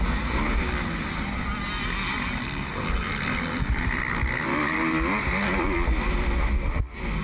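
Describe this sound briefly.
Motocross bike engine revving up and falling back again and again as it is ridden hard around the track. A heavy low rumble of wind sits on the helmet camera's microphone.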